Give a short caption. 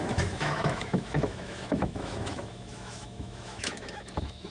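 A knife blade scraping and cutting through the carpet and felt padding of a car's rear deck panel in many short, uneven strokes.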